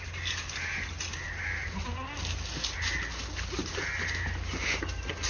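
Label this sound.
animal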